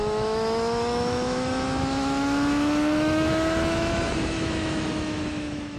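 Honda CBR600F4i inline-four sportbike engine heard onboard under steady acceleration, its pitch climbing smoothly for about four seconds. It then eases off and falls gently, under a constant rush of wind noise.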